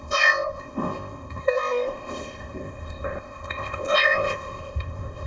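A domestic cat meowing three times, each meow falling in pitch.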